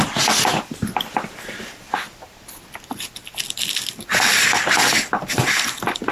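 Plastic wrap crinkling and a cardboard box being handled, in two bursts of rustling, one near the start and one about two-thirds in, with scattered clicks and knocks.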